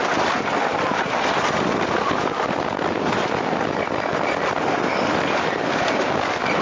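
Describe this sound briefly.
Custom Coasters International wooden roller coaster train running at speed over its wooden track: a steady loud rattle and rumble, with wind rushing over the microphone.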